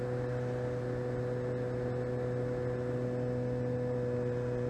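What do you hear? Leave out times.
The electric motor and propeller of an E-flite Cessna 150 RC plane in flight, heard from on board.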